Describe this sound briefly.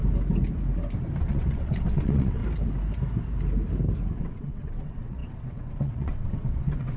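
Jeep Wrangler engine running as it drives along a bumpy dirt track, with scattered sharp rattles and clicks from the body over the ruts.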